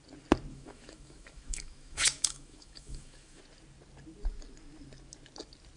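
A person chewing a mouthful of chicken, mushroom and sweetcorn pizza, with irregular wet smacks and clicks of the mouth; the loudest comes about two seconds in.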